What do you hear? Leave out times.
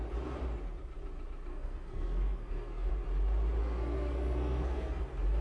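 A wheel loader's engine running steadily.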